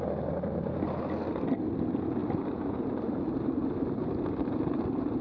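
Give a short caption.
Buggy Rollin wheelsuit's wheels rolling on asphalt.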